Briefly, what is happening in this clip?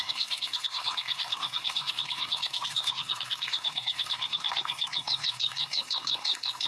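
Lovebird giving its long, unbroken 'ngekek' chatter.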